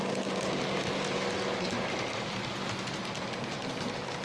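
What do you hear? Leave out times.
Model Class 55 Deltic locomotive's DCC sound decoder playing a Deltic twin-engine diesel sound through the model's onboard speaker as the train runs, with the model's wheels clicking on the track.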